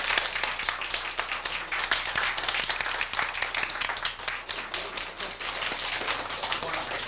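A group of people applauding: steady, dense hand clapping.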